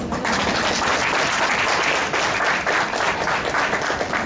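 A room audience applauding, the clapping starting about half a second in.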